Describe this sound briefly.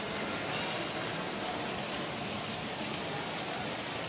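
Steady rush of running water from a fountain or water feature, with faint voices of people in the background.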